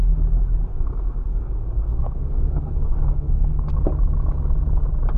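An off-road vehicle's engine running at low speed on a rough, muddy dirt trail, heard from inside the cab: a steady low drone with scattered knocks and rattles from the bumps.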